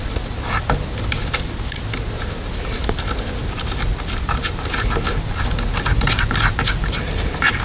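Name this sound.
hand tightening nut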